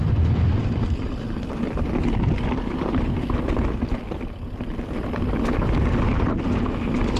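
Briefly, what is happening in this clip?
Mountain bike riding fast along a dirt trail.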